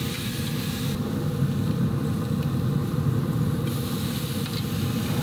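Pellet grill running hot: a steady drone from its fire and fan, with steaks sizzling on the hot grates. The sizzle hiss comes up stronger at the start and again about four seconds in.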